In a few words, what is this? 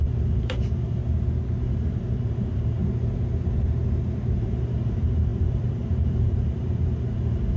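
snips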